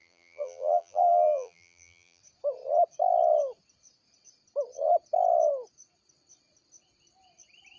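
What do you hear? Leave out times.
Spotted dove (tekukur) cooing.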